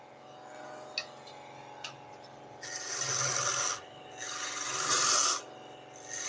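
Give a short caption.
Wood lathe running with a steady hum while a hand-held turning tool cuts into a long spinning spindle.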